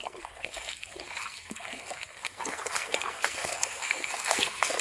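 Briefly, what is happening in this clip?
Shallow muddy water splashing and sloshing, a steady run of small splashes, as a person wades through it and grabs a fish with bare hands.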